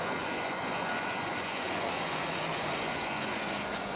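K'nex machine's small electric motor and plastic gear train running, a steady mechanical noise with a few faint steady tones.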